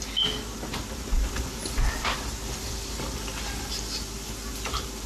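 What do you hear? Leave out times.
Pholourie dough balls deep-frying in a pot of hot oil.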